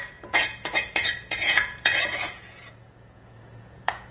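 Metal spoon scraping cooked ground beef out of a frying pan in a run of quick strokes, then one sharp tap about four seconds in.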